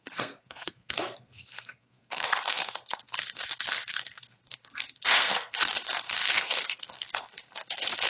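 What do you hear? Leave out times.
Hands tearing open a foil Upper Deck hockey card pack.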